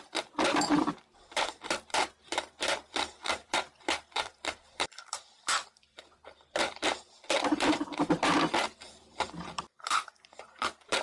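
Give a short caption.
Close-up biting and chewing of hard, dry lumps of edible chalk.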